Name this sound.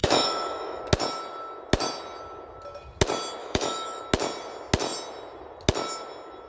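pistol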